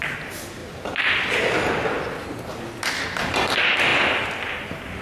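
Sharp clicks of pool balls striking, with short echoing tails, from play in a large hall. A louder rushing, rattling noise about three and a half seconds in is the loudest part.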